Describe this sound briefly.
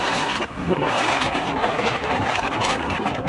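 Wind rushing over and buffeting the microphone of a moving road vehicle, with road and engine noise underneath.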